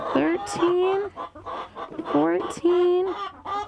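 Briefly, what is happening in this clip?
Hens clucking close by.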